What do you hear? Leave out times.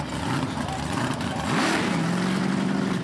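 Mud-bog truck engines revving hard.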